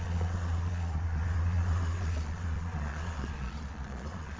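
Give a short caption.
Road noise inside a moving car's cabin.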